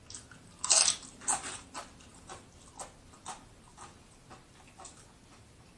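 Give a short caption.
Tortilla chips being bitten and chewed up close.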